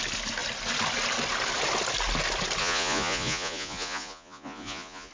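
Water gushing from a plastic jerrycan into a plastic bucket, pouring for about four seconds and then stopping. Small splashes and knocks follow as a wire dip net works in the bucket.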